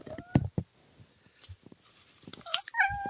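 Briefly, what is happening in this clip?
Calico cat coming into heat, giving a few short meows while being stroked.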